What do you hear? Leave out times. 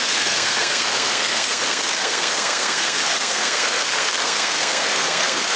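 Heavy rain falling steadily on the street and pavement and on an umbrella held overhead, an even hiss with no letup.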